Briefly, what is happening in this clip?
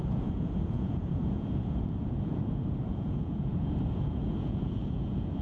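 Cabin noise inside an N700 series Shinkansen running at high speed: a steady low rumble of wheels on rail and air rushing past the body.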